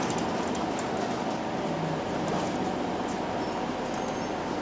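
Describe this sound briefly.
Ride inside a TTC CLRV streetcar in motion: steady running noise of the car on its rails.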